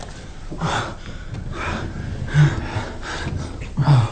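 Two people breathing heavily and gasping while kissing, a breath about every second, with a couple of short low murmurs near the middle and the end.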